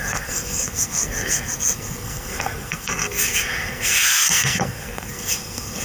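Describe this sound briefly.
Kitchen knife cutting through a baked fruit cake, with light scraping and ticking as the blade works through the crumb and touches the tray.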